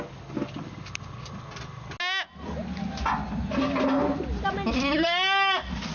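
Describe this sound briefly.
Goats bleating.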